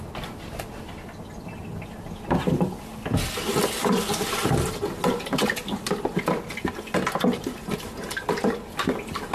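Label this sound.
water tap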